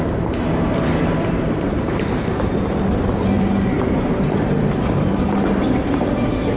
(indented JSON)
{
  "title": "Exchange Arcade, Nottingham, UK - Reverberant atmosphere inside the Exchange Arcade",
  "date": "2018-01-06 11:45:00",
  "description": "The oldest shopping mall in Nottingham built in 1929.",
  "latitude": "52.95",
  "longitude": "-1.15",
  "altitude": "50",
  "timezone": "Europe/London"
}